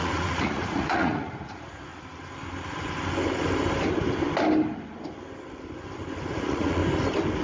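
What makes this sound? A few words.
pile hammer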